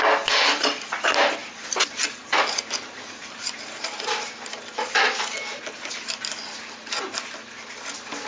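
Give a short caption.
Thickness planer running steadily.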